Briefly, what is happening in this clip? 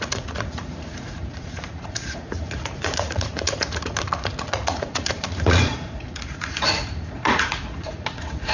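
Wooden spoon mixing flour into thick cake batter in a glass bowl: a steady run of small irregular clicks and scrapes of the spoon against the glass, with a few louder knocks.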